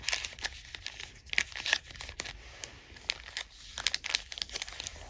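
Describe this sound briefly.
Crinkling of shiny foil-plastic trading-card pack wrappers as the packs are pulled out of a cardboard box and shuffled by hand, in irregular crackly bursts with short pauses.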